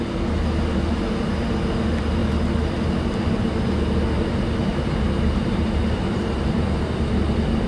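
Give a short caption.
Steady low hum of vehicle engines running, with steady high-pitched insect calls over it.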